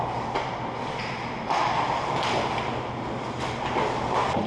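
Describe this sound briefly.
Ice hockey play: skate blades scraping and carving across the ice, with sharp clacks of sticks and puck.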